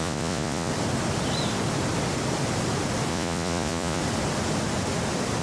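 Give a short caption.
Sufrudzhinsky waterfall, a large glacier-fed fall, sending up a steady, even rush of falling water, with three faint high chirps over it.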